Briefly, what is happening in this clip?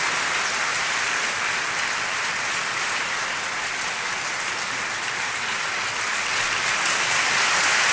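Audience applauding in a concert hall. The clapping starts abruptly, eases a little.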